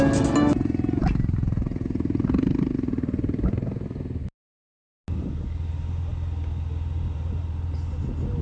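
Quad bike engine running with a dense low rumble; it drops out to dead silence for a moment just after halfway, then the quad idles with a steady low hum.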